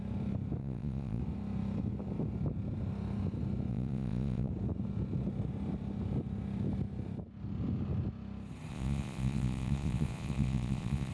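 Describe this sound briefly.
A small boat engine running at a steady speed, a constant hum with overtones.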